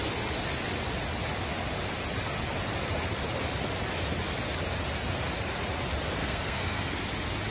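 Muddy floodwater rushing in a torrent down a steep dirt track: a loud, steady, unbroken rush of water during a flash flood.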